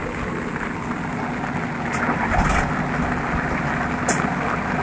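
Diesel engines of a tractor and a JCB backhoe loader running steadily, with a few sharp knocks and a heavier thump about halfway through.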